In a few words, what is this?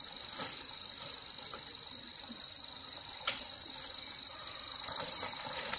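insect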